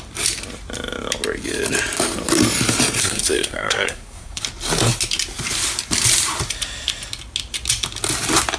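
Snap-off utility knife cutting through packing tape on a cardboard box, with irregular scraping strokes and the box being handled and turned. The loudest stroke comes about two and a half seconds in.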